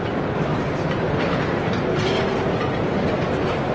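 Steady, quiet hubbub of a large banquet hall, with faint short clinks scattered through it, like cutlery on china.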